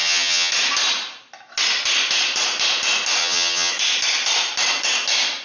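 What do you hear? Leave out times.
Hand hammer and mallet blows on a 16-gauge cold-rolled steel fender panel laid over a sandbag, roughing in the fender shape.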